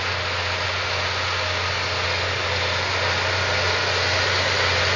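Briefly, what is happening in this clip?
Tractor pulling a 26-foot Landoll VT 7431 vertical tillage tool at about 8.5 mph and 3 inches deep. The engine runs under load while the disc gangs and rollers grind through the soil.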